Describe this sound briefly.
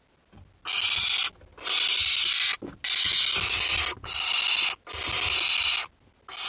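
Barn owl chicks giving their begging hiss calls.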